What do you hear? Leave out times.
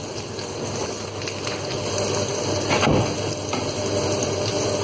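Ginger strips frying in hot oil in a nonstick frying pan, a steady sizzle while they are stirred. Sharp clicks and knocks of a utensil against the pan come now and then.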